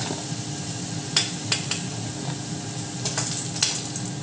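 Potato cubes sizzling steadily in hot oil in a wok (kadai) while a metal spatula scoops them out, clinking against the pan several times.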